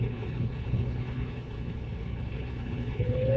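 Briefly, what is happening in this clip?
Jeep Cherokee XJ engine running steadily under load as it climbs a steep concrete slab.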